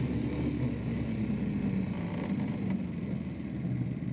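Small engine of a mini jeep running as it rolls slowly along, getting a little quieter near the end.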